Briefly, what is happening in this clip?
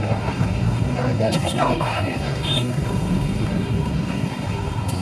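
Traffic jam: a steady rumble of idling and slow-moving engines, cut by repeated short vehicle-horn toots.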